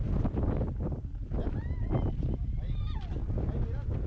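Wind rumbling on the microphone in open air on a mountain summit, with faint voices of other people around. Two brief high-pitched calls about two and three seconds in.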